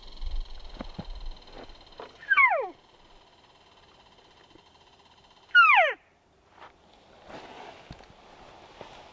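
Two elk cow mews, each a short call that falls steeply in pitch, about three seconds apart; the second is louder.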